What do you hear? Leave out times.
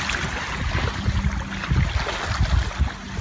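Small waves lapping and splashing at the lake shore.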